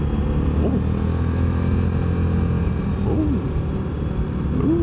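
Access Shade 850 Xtreme quad's engine running steadily while the quad cruises along the road.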